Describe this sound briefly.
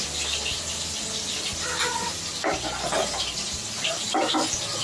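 Katla fish pieces shallow-frying in hot oil in a wok, with a steady sizzle.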